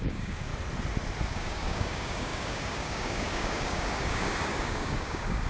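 Small waves breaking and washing up a shingle beach, swelling to a louder wash about three and a half seconds in, with wind buffeting the microphone.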